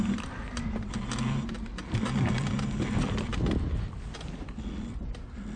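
Homemade three-wheeled electric mobility scooter running along a bumpy woodland path: a low motor hum that shifts in pitch, with irregular knocks and rattles from the wheels and frame. It grows quieter in the last second or two.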